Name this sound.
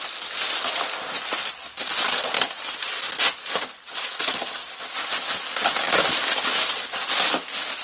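bubble wrap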